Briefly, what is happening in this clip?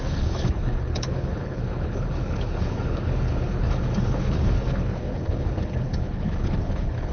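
Steady low rumble of a vehicle driving slowly along a rough dirt lane, heard from on board.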